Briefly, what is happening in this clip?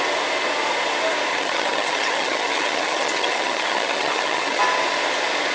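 Butter and vegetable oil sizzling steadily in a wok over high heat, with a few short knocks of a wooden spatula against the pan as it is stirred.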